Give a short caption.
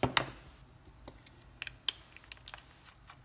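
Scattered small clicks and taps of a PlayStation 4 DualShock 4 controller's plastic shell being handled and its back-case screws undone with a small screwdriver.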